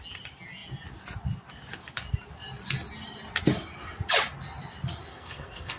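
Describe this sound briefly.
Tape being pulled off its roll and pressed onto a butcher-paper package, with faint paper crinkling and small taps.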